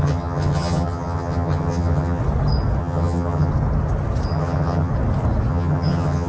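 Steady low background rumble with short, high chirps every second or two.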